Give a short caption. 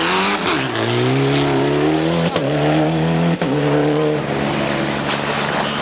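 Mitsubishi Lancer Evolution rally cars' turbocharged four-cylinder engines revving hard through corners, the pitch climbing under acceleration and dropping sharply several times as the driver lifts off and shifts down. A few sharp cracks stand out.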